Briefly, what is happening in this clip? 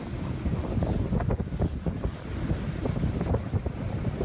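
Steam-hauled museum train running, heard from an open carriage window: steady rumble of wheels on rails with wind buffeting the microphone.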